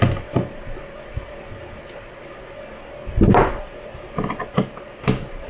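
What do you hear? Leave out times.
Parts of a DIY PC case, 3D-printed plastic pieces and acrylic panels, clicking, tapping and knocking as they are handled and fitted together. Irregular small clinks.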